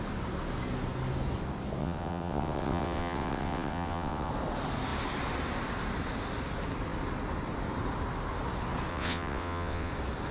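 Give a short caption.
Downtown city traffic on wet pavement: a steady hiss of tyres and engines.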